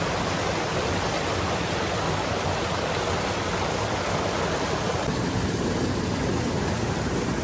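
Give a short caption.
Shallow rocky stream rushing over stones and small cascades.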